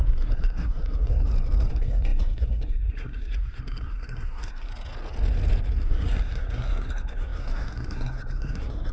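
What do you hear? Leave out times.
Road noise of a Suzuki Jimny heard from inside the cabin as it drives on an unpaved gravel track: a steady low rumble of tyres and engine with a rough, scraping hiss.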